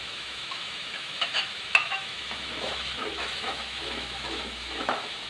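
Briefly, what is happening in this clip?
A metal spatula scrapes and knocks irregularly against a metal wok while blended spice paste and dried chilli paste fry in oil with a steady sizzle. The chilli paste is being cooked out in the oil.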